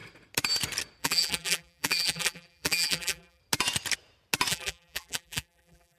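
A .357 Henry X lever-action rifle fired rapidly, seven shots about three-quarters of a second apart with the lever worked between each. Then come a few lighter metallic clicks of the action.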